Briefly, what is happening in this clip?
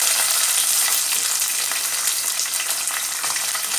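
Oil sizzling and crackling steadily in a stainless steel pot as curry leaves fry.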